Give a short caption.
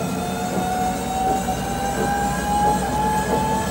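NoblePro Elite E8i treadmill's drive motor whining as the belt speeds up toward 10 km/h.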